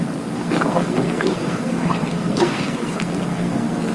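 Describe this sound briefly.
Soft, faint splashing of swimming-pool water as a small child paddles along, a few light splashes scattered through, over a faint steady low hum.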